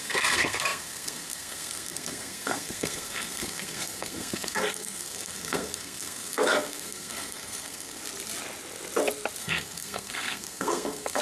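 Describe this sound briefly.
Sliced onions, curry leaves and dried red chillies sizzling in oil in a non-stick kadai.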